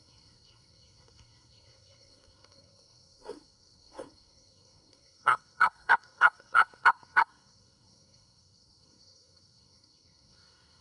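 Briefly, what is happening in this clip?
Hen-turkey yelps on a hunter's turkey call.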